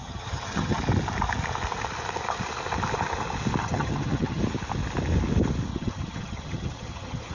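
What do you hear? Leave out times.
Potato fries deep-frying in a saucepan of hot vegetable oil on a portable butane camp stove: the oil bubbles and sizzles steadily, with scattered crackles.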